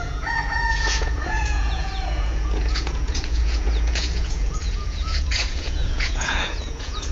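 A rooster crows about half a second in, one long call that falls slightly in pitch. A few shorter chicken calls follow later, over a steady low rumble.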